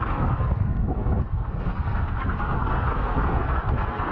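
Wind buffeting the action camera's microphone as a mountain bike rolls fast down a flooded gravel trail, its tyres hissing and splashing through running water.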